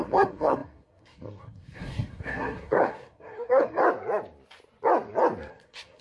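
Dogs barking in quick runs of two or three barks, several runs one after another.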